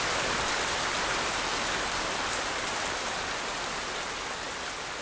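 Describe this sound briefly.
Steady rain falling.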